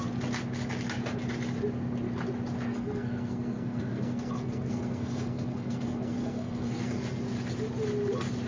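Steady low hum of a shop's background, with faint voices and a few small handling knocks.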